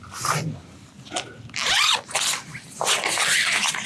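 Nylon tent fabric rustling and crinkling as a window flap is handled and gathered up, with short zip-like strokes, the loudest about two seconds in, and denser rustling over the last second.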